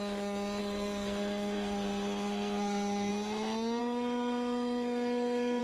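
Ecovacs Deebot robot vacuum running with a loud, sharp whine from its vacuum fan: a steady tone that steps up in pitch about three and a half seconds in and holds there. The noise is a sign of a fault in the fan, which may be a piece of plastic caught in it or a broken blade touching its cover.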